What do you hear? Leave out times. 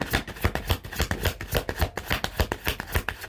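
Tarot cards being shuffled by hand.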